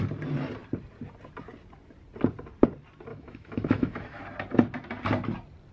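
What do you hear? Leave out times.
Hard plastic housing of a HandPunch GT-400 hand scanner being pried apart and handled: irregular clicks, knocks and scraping of plastic parts, with a few longer stretches of continuous scraping and rubbing.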